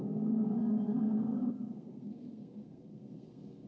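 Elevator hoist motor humming: a steady low droning chord that swells and then drops away about two seconds in to a fainter rumble.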